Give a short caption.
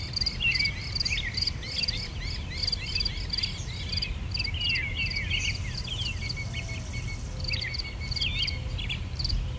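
Nature ambience of insects chirring in a rapid, even pulse, with many short bird calls over it and a low rumble underneath.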